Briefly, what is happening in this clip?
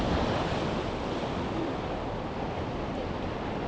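Waves breaking on a beach, the wash swelling and ebbing in slow surges.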